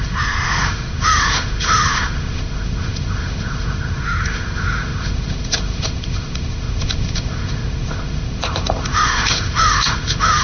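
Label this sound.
crow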